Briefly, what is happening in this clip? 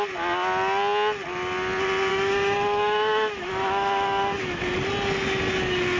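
Kawasaki ZX-6R inline-four sport bike engine at racing speed, heard from onboard with wind rush: revs climb hard with quick breaks at each upshift.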